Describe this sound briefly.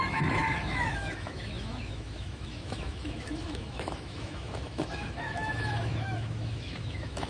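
A rooster crowing and chickens clucking several times.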